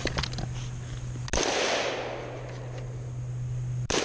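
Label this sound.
rifle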